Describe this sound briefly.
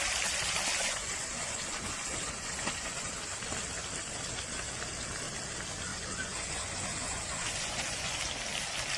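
Prawns sizzling in hot oil in a karahi.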